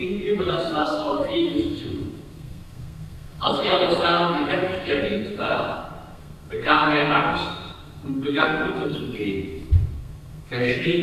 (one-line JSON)
{"title": "michelau, church, mass", "date": "2011-08-10 16:06:00", "description": "Inside the church foyer during the sunday morning mass. The Vater unser Prayer.\nMichelau, Kirche, Messe\nIm Kirchenvorraum während der Sonntagsmesse. Das Vater-Unser-Gebet.\nMichelau, église, messe\nA l’intérieur du foyer de l’église durant l’office le dimanche matin. Le Notre-Père.", "latitude": "49.90", "longitude": "6.09", "altitude": "225", "timezone": "Europe/Luxembourg"}